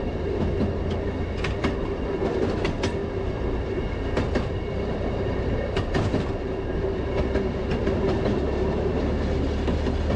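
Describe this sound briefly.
Rail motorcar rolling along the track: a steady low engine drone with a held tone.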